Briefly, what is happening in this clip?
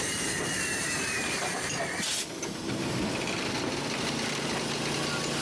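Narrow-gauge model train running sounds: a steady rumble of rolling stock with hiss and a few short, high, gliding squeals.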